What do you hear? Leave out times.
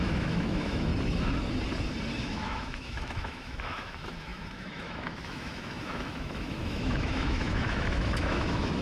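Wind rushing over the camera microphone and mountain-bike tyres rolling over a dirt trail during a descent, the rumble rising and falling with speed.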